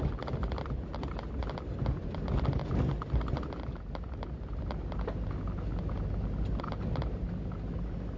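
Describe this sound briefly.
Truck engine running and tyre and road noise heard from inside the cab while driving.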